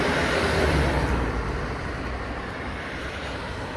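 A car driving past on the street: road noise and engine rumble swell to a peak about a second in, then slowly fade.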